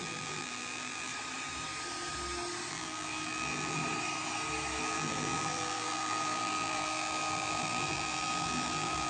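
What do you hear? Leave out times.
Hand-held hair dryer running on high, a steady blowing hiss with a steady whine, blowing out hair through a paddle brush.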